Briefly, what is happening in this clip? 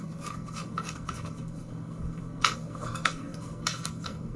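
Light clicking and scratching from a small LED video light panel being handled and fitted onto its tripod stand's mount.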